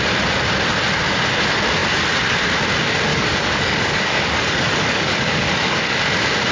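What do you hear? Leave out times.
Boeing C-17 Globemaster III's four Pratt & Whitney F117 turbofan engines running in reverse thrust as the aircraft backs up under its own power: a loud, steady jet noise with a faint high whine held over it.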